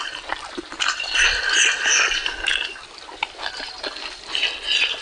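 Close-up eating sounds: wet chewing and lip smacks, with fingers pressing and scooping rice on the plate, heard as irregular soft clicks and squelches.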